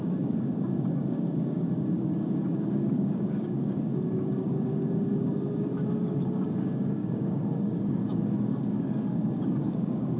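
Cabin noise of a Boeing 787-9 jet airliner gathering speed on the ground: a steady roar with a faint whine that rises slowly in pitch as the engines spool up.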